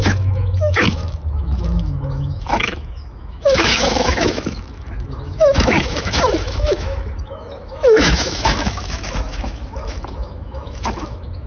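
Dog vocalising in several short, noisy bouts a second or two long, with quieter stretches between.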